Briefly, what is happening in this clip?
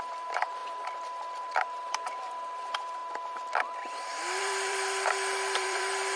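A few sharp clicks and knocks from handling.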